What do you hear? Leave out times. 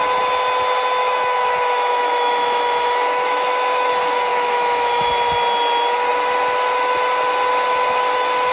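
Bosch belt sander switched on, running steadily with a high motor whine.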